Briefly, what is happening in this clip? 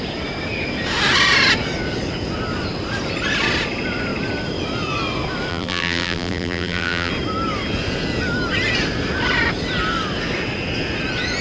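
Outdoor ambience: birds chirping and calling over a steady background rush, with a steady high-pitched whine and a few short harsh sounds.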